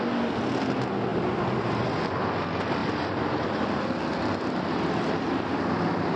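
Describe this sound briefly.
A pack of Bomber-class stock cars racing on a short oval, many engines running together in a loud, continuous din as the field circles the track.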